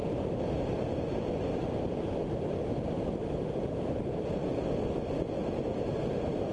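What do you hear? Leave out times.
Steady drone of a flex-wing ultralight trike's engine and pusher propeller in cruising flight, mixed with wind rushing over the microphone, unchanging throughout.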